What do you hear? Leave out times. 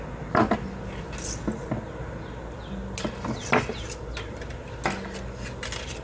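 Handling of 18-gauge aluminium wire as it is pulled off its coil.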